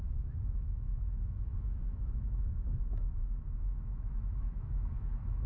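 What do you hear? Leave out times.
Car driving through city streets: a steady low rumble of engine and road noise.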